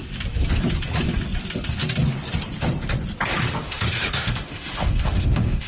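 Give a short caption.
Irregular knocks and clatter on a fishing boat's aluminium deck over a steady low rumble.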